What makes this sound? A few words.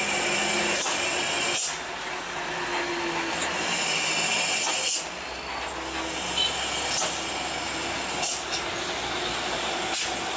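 truck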